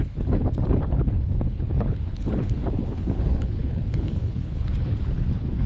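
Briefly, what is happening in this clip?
Strong gusty wind buffeting an outdoor camera microphone, a loud, steady low rumble, with heavy sea surf breaking on a rocky shore underneath.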